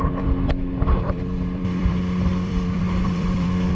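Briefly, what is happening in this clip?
Small fishing boat's motor running steadily at speed, a constant drone.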